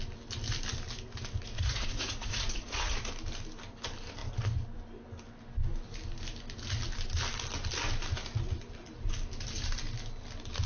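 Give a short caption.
Foil trading-card pack wrappers crinkling and tearing as packs are ripped open by hand, in irregular crackles throughout.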